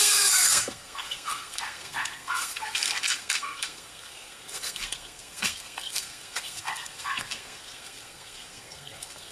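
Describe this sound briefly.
Scattered knocks and rattles of sheet metal being handled.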